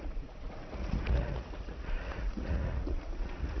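Wind buffeting the microphone as a Giant Reign E+ electric mountain bike rolls along a dirt trail, with a low, unsteady rumble of tyre and wind noise and a few light rattles from the bike.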